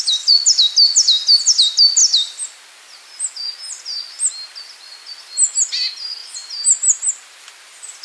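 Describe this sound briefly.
Small songbirds singing.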